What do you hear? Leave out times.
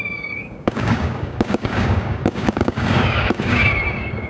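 Daytime fireworks display.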